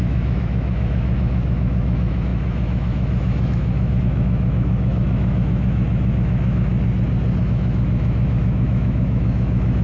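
Steady low drone of a ship's diesel engine, running at an unchanging speed.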